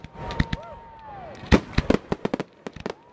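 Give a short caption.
Aerial fireworks going off in a rapid string of sharp bangs and crackles, with a few long, steady whistles between the bursts.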